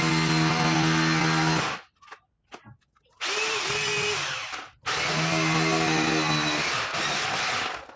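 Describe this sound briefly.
Corded electric hammer drill boring and chipping into a plaster-and-brick wall.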